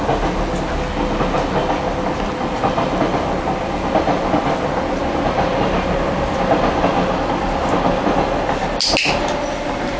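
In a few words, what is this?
clicker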